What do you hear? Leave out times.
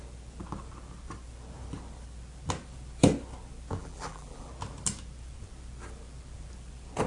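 Plastic Lego bricks clicking and snapping as they are pressed onto a model by hand, in irregular sharp clicks with small handling noises between them.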